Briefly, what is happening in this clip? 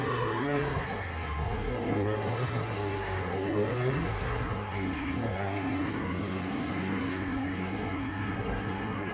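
Polaris Indy XLT 600 triple snowmobile's three-cylinder two-stroke engine running under way, its pitch rising and falling again and again as the throttle is worked, with a few steadier stretches between.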